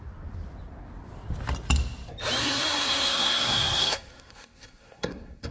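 Cordless drill/driver running in one steady burst of about a second and a half on a furnace panel screw, its whine holding an even pitch. A few knocks of handling come before and after it.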